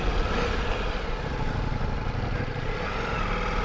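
Ducati Multistrada V4S's V4 engine running steadily at low speed while the bike is ridden, heard from an onboard camera with a low rumble underneath.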